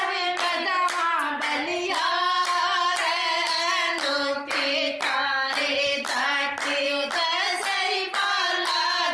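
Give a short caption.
Group of women singing a devotional bhajan in unison, keeping time with a steady rhythm of hand claps.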